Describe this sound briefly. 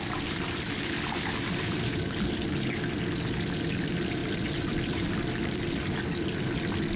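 Squid marinated in red vinasse deep-frying in a wok of hot oil.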